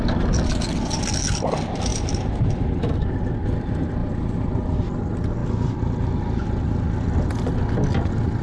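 Boat's four-stroke outboard motor running steadily at trolling speed. A few brief knocks or clicks sound about one and a half seconds in and again near the end.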